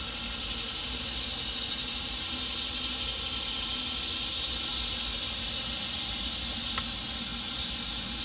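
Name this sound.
cat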